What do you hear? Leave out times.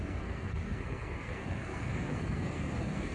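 Sea surf breaking and washing up a sandy beach, with wind buffeting the microphone.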